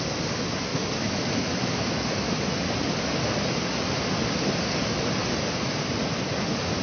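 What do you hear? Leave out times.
Muddy floodwater pouring over the crest of a low river dam and churning down its spillway: a steady, unbroken rush of water.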